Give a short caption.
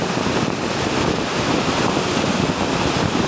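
Surf washing on a sandy beach with wind buffeting the microphone: a steady, loud wash of noise.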